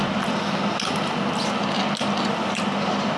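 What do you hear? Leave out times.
A person chewing food close to the microphone.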